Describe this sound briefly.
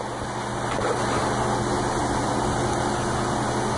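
Steady low hum of an electric fan running in the room.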